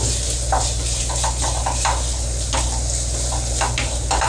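A spatula stirring a thick gravy with fenugreek leaves and peas in a non-stick kadhai, tapping and scraping against the pan in short ticks at uneven intervals over a faint frying hiss.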